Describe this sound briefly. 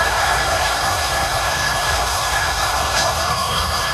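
A small portable electric air pump running steadily as it inflates an inflatable kayak's air chamber, its whine shifting in pitch a couple of times.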